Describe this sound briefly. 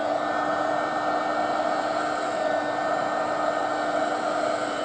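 Electric heat gun running steadily.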